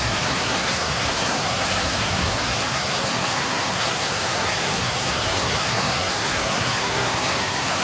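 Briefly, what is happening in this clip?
Wind blowing steadily, an even, unbroken noise.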